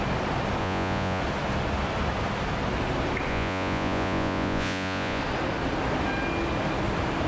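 Steady, loud rushing noise with faint steady tones in it, and one brief click about four and a half seconds in.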